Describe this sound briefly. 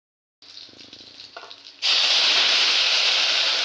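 Whole spices (cumin, bay leaves, dried red chilli and ginger) sizzling in hot oil in an iron kadai.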